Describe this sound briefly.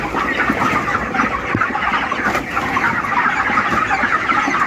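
A large flock of day-28 broiler chickens calling continuously, a dense chatter of many overlapping cheeps and clucks.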